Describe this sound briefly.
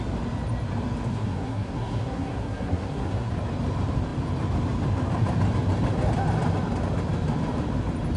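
Freight train of covered hopper cars rolling past: steady noise of steel wheels running on the rails.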